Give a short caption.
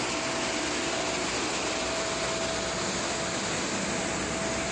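Isuzu FVR road sweeper truck working.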